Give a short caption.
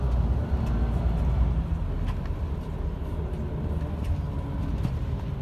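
Airport apron shuttle bus driving, heard from inside: a steady low engine and road rumble.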